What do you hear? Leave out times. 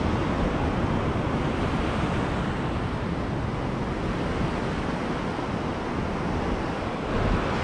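Ocean surf.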